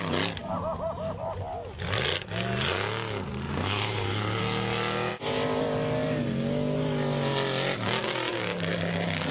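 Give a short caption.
Off-road trucks' engines revving and running in a run of short clips, with people's voices and shouts over them.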